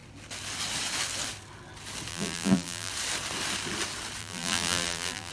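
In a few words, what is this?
bubble wrap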